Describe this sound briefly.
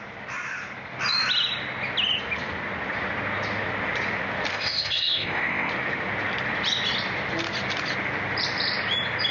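Blue-and-white flycatcher singing.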